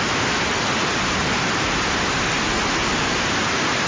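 A steady, even rushing hiss that does not change in level or character.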